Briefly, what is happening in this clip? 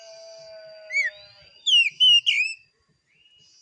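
Oriental magpie-robin (kacer) singing.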